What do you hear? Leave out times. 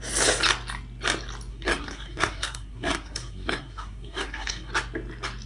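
Close-miked eating sounds: chewing and crunching a salad of sweet potato leaves (talbos ng kamote) eaten by hand, a quick run of small clicks and crunches with a few louder bites. A steady low hum runs underneath.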